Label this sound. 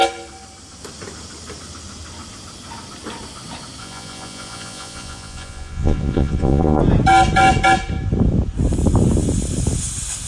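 steam locomotive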